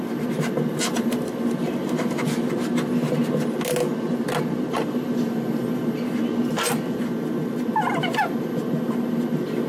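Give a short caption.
Hands working kinetic sand.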